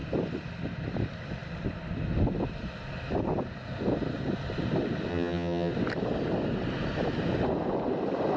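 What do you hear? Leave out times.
John Deere 7230R tractor's six-cylinder diesel engine running steadily under load while pulling a seed drill across the field. It grows gradually louder as the tractor approaches and passes close by.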